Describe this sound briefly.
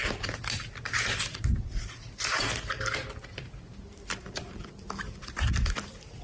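Soft foam clay being pulled and torn from a plastic compartment tray and squeezed by hand, giving crackling and tearing sounds.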